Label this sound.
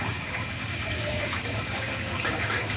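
cookware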